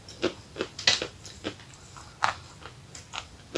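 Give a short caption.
Teeth biting into and chewing a large chunk of Akbulak chalk.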